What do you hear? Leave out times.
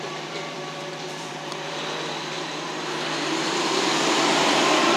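KuMoYa 145 series electric railcars passing close by.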